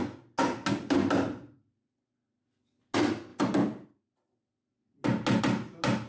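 Hammer driving small nails through a thin board back panel into the pine frame of a bookcase: three runs of quick blows, about five, then three, then about nine, with short pauses between them.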